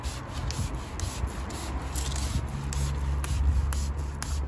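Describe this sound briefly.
Hand-held pump pressure sprayer hissing as citrus cleaner is sprayed onto a car's windows and door panels.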